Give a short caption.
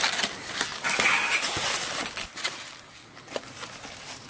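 Foam takeaway food boxes being picked up and set down on a large metal tray: a busy run of light clicks, taps and scrapes.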